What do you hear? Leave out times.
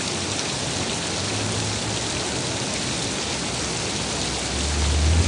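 Heavy rain falling steadily on a paved street covered in standing water, an even hiss of countless drops.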